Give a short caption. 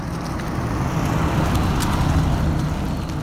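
A car passing by.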